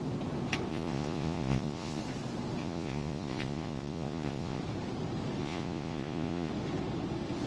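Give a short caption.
Steady engine and road noise heard inside a lorry cab as it drives slowly along a wet lane, with a few light ticks.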